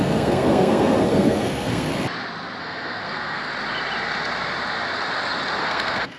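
Wind noise rushing over the microphone of a camera on a moving road bike. It drops abruptly in level about two seconds in, and again near the end.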